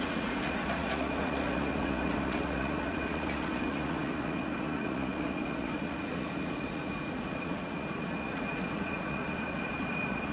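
Steady low mechanical rumble with a thin, unchanging high whine over it.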